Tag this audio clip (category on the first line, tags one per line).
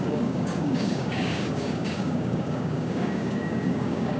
Soundscapes > Indoors
ambience
people
airport
gate